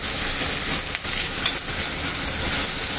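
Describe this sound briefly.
Sliced onions frying in a hot stainless steel skillet, a steady sizzle.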